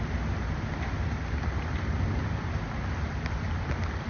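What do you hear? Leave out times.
Steady rain falling on tree leaves and grass, with scattered sharper drop ticks through the hiss.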